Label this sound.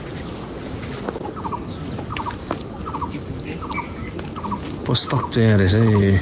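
voice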